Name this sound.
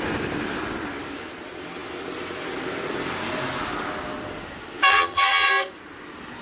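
tractor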